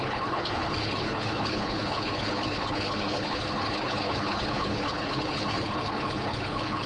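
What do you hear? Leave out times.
Steam road engine running along a road, heard from its footplate: a steady fast clatter of the motion and gearing with a faint steady whine through it.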